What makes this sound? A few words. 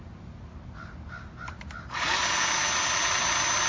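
chainsaw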